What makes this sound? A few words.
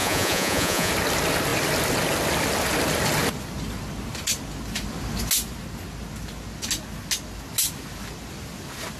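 stream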